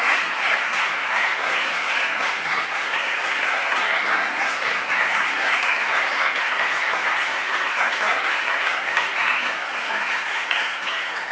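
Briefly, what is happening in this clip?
Concert audience applauding steadily, a dense, even clapping with no let-up.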